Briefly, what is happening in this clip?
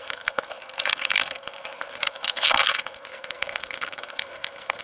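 Pencil scratching as it traces a metal tang's outline onto wooden handle scales.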